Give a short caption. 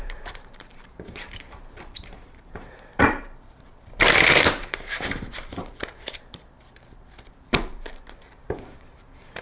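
A deck of tarot cards being shuffled by hand: soft rustling and small clicks of the cards.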